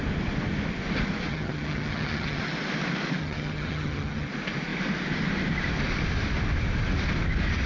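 Strong wind buffeting the camera microphone over the rush and splash of steep chop along the hull of a small sailing proa beating upwind in 20-25 knot wind. A steady noise with a few faint ticks, growing louder near the end.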